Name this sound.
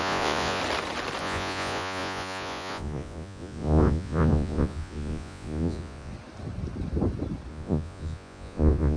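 wind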